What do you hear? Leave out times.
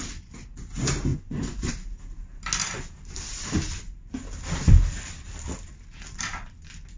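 Plastic packing material being pulled out of a cardboard shipping box: irregular crinkling and rustling of air-pillow and bubble wrap.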